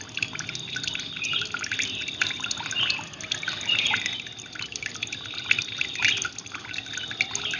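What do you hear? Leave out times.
Water dripping and trickling: many small, irregular drips and splashes over a faint steady wash of running water.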